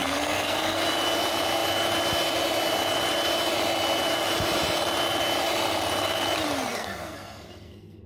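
Electric hand mixer beating cream cheese in a bowl, its motor whining at a steady speed. It spins up right at the start and winds down with a falling pitch about six and a half seconds in.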